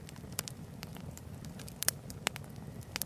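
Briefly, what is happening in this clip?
Log campfire burning, the wood crackling and popping at irregular moments with a few loud sharp pops, over a low steady background.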